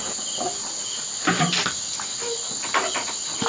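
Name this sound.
insects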